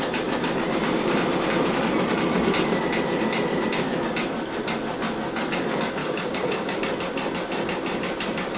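Brother Innovis V5LE sewing and embroidery machine stitching in embroidery mode, the needle running in rapid, even strokes through vinyl in the hoop.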